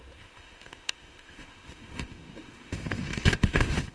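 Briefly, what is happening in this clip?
Shallow water sloshing and gurgling, with a few louder splashes or knocks along the way.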